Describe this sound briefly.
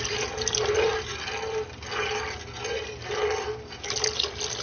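A thin stream of flour-and-broth slurry pouring into a pot of chicken broth while it is stirred.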